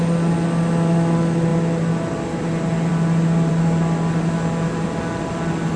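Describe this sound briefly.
A machine's steady drone.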